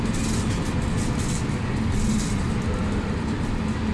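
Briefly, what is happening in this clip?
Mercedes-Benz Citaro C2 city bus heard from inside while under way: a steady engine and road rumble, with a few sharp clicks from the cabin.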